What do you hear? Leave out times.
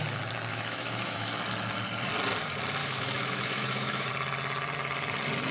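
Demolition derby car engines running steadily under load while two cars are locked together, trying to pull apart.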